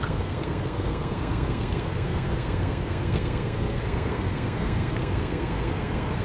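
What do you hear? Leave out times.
Steady rushing of a waterfall.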